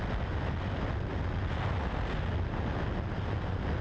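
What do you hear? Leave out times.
Motorcycle cruising at a steady highway speed: the engine runs at an even pitch under a constant rush of wind noise on the bike-mounted camera.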